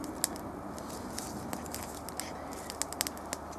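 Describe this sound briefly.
Small campfire of wood shavings and thin sticks crackling as it catches.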